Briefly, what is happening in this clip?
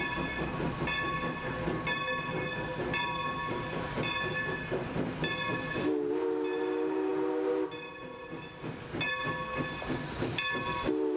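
New Hope & Ivyland #40, a 2-8-0 Consolidation steam locomotive, blowing its chime whistle in the long-long-short-long grade-crossing pattern over the rumble of the passing train.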